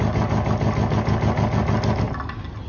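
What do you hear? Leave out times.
De'Longhi Magnifica S Smart bean-to-cup coffee machine running its pump.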